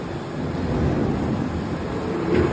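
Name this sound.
forming machine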